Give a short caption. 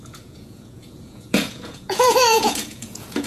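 A toddler laughing in two short, high-pitched bursts.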